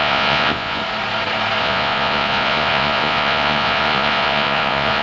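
Steady mechanical whirr and hiss with a low hum, typical of a movie projector running while silent film plays. A single click about half a second in, after which the sound drops slightly in level.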